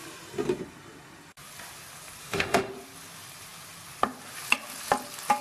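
Sliced mushrooms sizzling in coconut oil in a non-stick frying pan while a spatula stirs them. The spatula knocks sharply against the pan in a quick cluster about two and a half seconds in, then four more single knocks about half a second apart.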